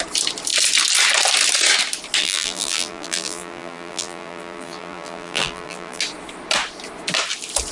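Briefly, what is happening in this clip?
Trading cards and their plastic being handled.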